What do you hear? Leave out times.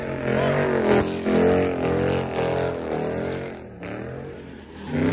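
Car engine revving hard, its pitch climbing and falling again and again, with tire squeal as a car spins donuts and burns its tires into a cloud of smoke.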